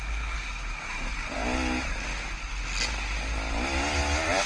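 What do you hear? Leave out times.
KTM 300 two-stroke dirt bike engine revving in repeated bursts of throttle, its pitch wavering up and down, over a steady low rumble.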